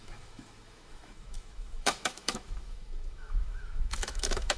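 Sharp knocks on something hard. One comes just after the start, then a quick cluster of three or four about two seconds in, and another about four seconds in. Wind rumbles on the microphone throughout.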